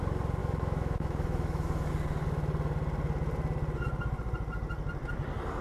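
Royal Enfield Bullet single-cylinder motorcycle engine running, its firing beat slowing toward idle near the end as the bike slows. About four seconds in comes a quick run of about seven short beeps.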